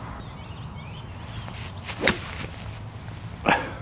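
Sand wedge striking a golf ball cleanly out of the rough: a single sharp click about two seconds in.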